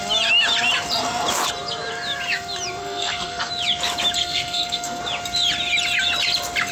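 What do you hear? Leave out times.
A flock of young chickens calling constantly, many short high peeps and cheeps overlapping one another, with some lower clucks.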